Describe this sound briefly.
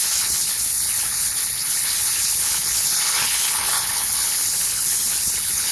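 Steam-wash gun jetting steam at close range onto a car's body panels and badges.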